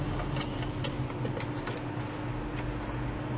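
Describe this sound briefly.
Scattered small clicks of a screwdriver working the screws out of a variable-frequency drive's plastic cover, over a steady low machine hum.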